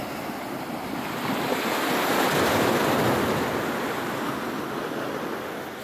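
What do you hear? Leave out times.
Small sea waves breaking and washing up onto a sandy beach.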